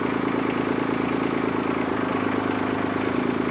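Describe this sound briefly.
Kubota compact tractor's diesel engine running steadily under load while its loader forks drag a truck frame.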